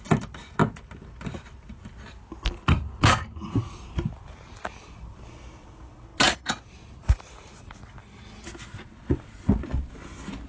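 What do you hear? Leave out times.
Cabin drawers, cupboard doors and panels being handled by hand: a string of sharp knocks and clacks.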